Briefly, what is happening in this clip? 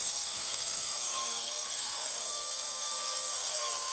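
Handheld electric grinder running on granite slab: a steady high-pitched whine that starts suddenly, its pitch dipping and recovering as the disc bears on the stone.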